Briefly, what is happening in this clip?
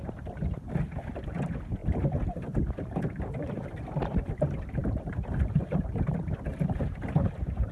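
Wind rumbling over the microphone and water washing along the hull of a small sailboat under way.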